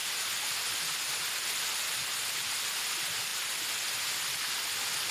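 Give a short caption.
A thin mountain waterfall splashing down onto rock: a steady, unbroken rush of falling water.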